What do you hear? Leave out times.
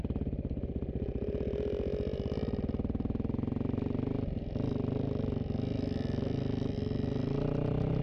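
Yamaha RT180 two-stroke trail bike engine, close by, revving up and down as the throttle opens and closes over the trail, with brief drops in power and a few quick rises in pitch.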